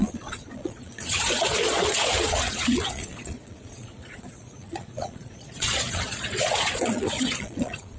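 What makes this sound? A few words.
waves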